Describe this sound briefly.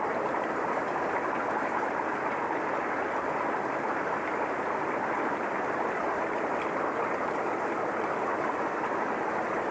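Steady rush of running water, an even noise with no breaks or changes.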